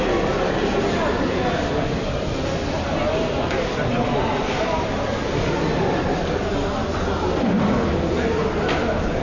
Ponta delgada, Azores-Portugal, market ambiance
ponta_delgada, vegetable market, people, random sounds